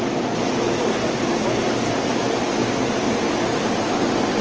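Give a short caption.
Steady whoosh and hum of an MTR Tung Chung line train's air conditioning as the train stands at an underground platform with its doors open.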